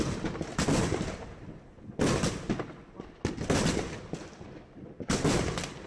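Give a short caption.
Fireworks going off.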